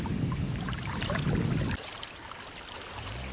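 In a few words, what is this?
wind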